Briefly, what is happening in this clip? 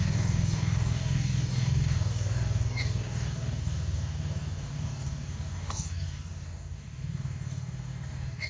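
A motor vehicle's engine drone, low and steady, slowly fading away.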